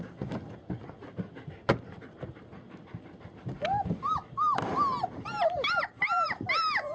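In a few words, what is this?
dog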